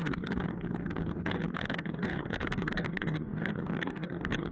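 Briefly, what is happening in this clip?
Loud, steady rush of wind on a bike-mounted camera's microphone, mixed with road-bike tyre noise, while riding at speed in a group.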